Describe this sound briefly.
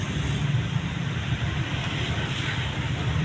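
Steady low rumble with an even hiss over it: continuous outdoor background noise with no distinct event.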